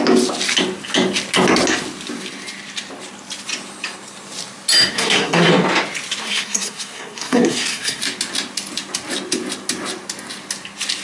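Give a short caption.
Small steel tools being handled while an HSS tap is fitted into a lathe's tailstock drill chuck: irregular metal clinks, rattles and knocks.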